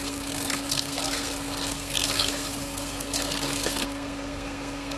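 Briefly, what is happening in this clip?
Running water splashing into a steel plate of raw prawns as hands rub and slosh them clean.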